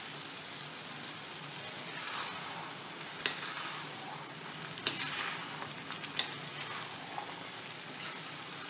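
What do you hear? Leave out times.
White pumpkin halwa (grated pumpkin cooked in milk, condensed milk and ghee) sizzling in a metal pan as it is stirred with a steel spoon.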